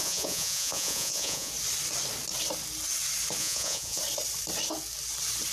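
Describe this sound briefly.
Metal spatula stirring and scraping flaked lote fish around a metal kadai, with short scrapes and taps on the pan over a steady sizzle of frying. The mix is being stir-fried dry and crumbly.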